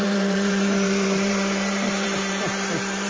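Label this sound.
orbital sander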